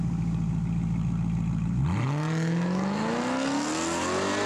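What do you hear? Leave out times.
Maserati GranTurismo S's 4.7-litre V8 idling.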